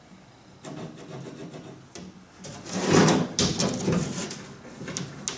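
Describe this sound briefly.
Wood being handled on a thin plywood panel.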